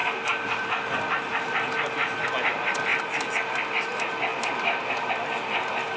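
Model railway train running on its layout: a steady electric hum with an even ticking rhythm of about three to four beats a second and scattered sharp clicks.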